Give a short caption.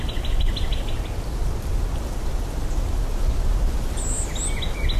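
Wind blowing in a steady low rumble that swells and eases.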